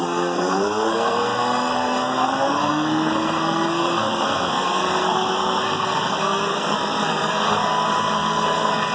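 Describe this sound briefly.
Eaton 54 series hydrostatic pump and two-speed motor running on a test stand, loaded up toward drive pressure.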